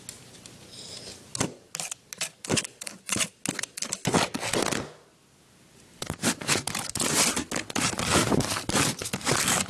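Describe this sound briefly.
Scratching and rustling rubbed right against the microphone.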